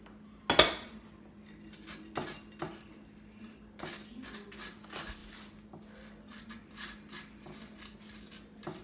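Butter knife scraping butter onto a slice of toast in many short strokes, with a sharp knock of the knife about half a second in.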